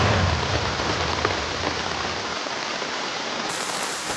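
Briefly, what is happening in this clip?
Heavy rain falling steadily, a dense even hiss.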